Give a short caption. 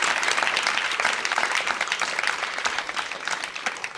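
Audience applauding.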